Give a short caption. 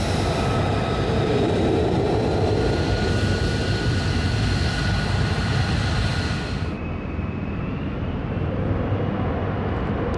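F-35B's F135 jet engine running, a steady high turbine whine over a broad rush of jet noise.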